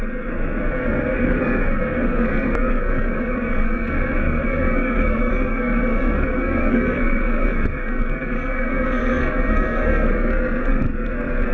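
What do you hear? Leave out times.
Corratec e-bike riding at about 45–50 km/h: steady wind noise on the microphone and road noise, with a steady whine over it.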